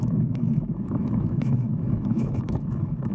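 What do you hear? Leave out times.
Mountain bike tyre rolling over a dirt trail, heard close from a camera mounted by the front wheel.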